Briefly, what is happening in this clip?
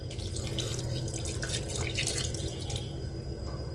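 Water poured from a plastic cup into a stainless steel pot of chicken in soy sauce.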